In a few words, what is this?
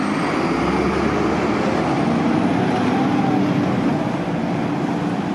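garbage truck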